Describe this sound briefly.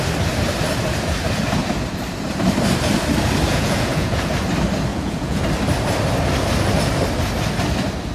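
CSX freight train's cars rolling past at a steady speed, wheels clattering over the railroad diamond crossing.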